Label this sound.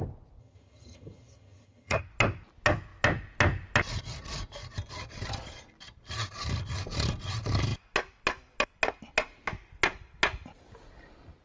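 batoning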